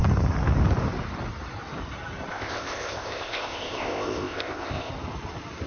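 Road traffic noise with wind buffeting the microphone, louder and rumbling in the first second, then a steady lower hiss.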